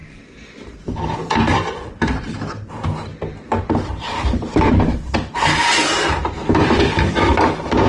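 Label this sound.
metal casing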